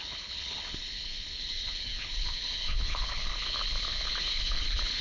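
Hot water poured from a kettle into a ceramic mug, starting about halfway in, over a steady high chirring of insects.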